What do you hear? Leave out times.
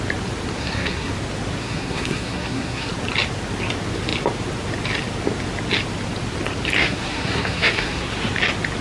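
Close-up chewing and biting of a homemade vegan candy bar: crunching of puffed rice and roasted peanuts under a chocolate coating, with wet mouth sounds.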